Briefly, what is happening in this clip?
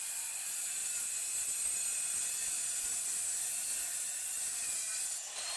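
Handheld electric circular saw cutting into a lightweight AAC block wall.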